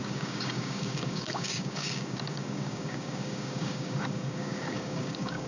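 Kayak paddle strokes in shallow, leaf-covered swamp water: light dripping and splashing from the blade, with a sharp click about a second in followed by a quick cluster of splashy clatters, over a steady low rumble.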